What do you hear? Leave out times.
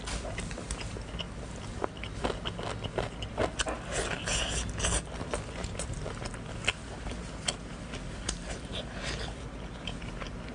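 Close-miked eating sounds: braised meat torn apart by hand and chewed, with many short wet clicks and smacks.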